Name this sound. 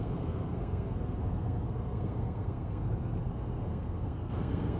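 vehicle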